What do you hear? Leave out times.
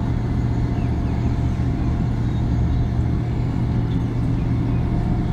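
Diesel engine of a yellow on-track maintenance machine running with a steady low drone as it pulls away along the line.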